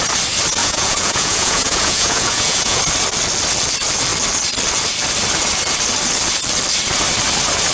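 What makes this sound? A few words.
angle grinder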